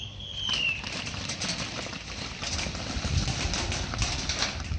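A short high tone falling in pitch, then a clatter of many sharp clicks and knocks: airsoft rifles firing and players' gear rattling as a team advances.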